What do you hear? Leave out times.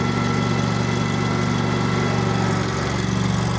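Westwood T1800 garden tractor engine running with a steady note.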